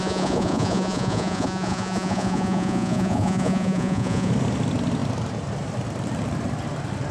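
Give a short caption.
Harley-Davidson V-twin motorcycles running as they ride slowly past.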